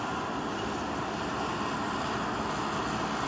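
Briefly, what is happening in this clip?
Recorded engine noise of military vehicles or aircraft playing as the soundtrack to a stage mime.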